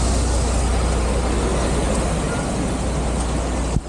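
Kyoto Bus city bus passing close by: a steady deep engine rumble with road noise, easing off near the end.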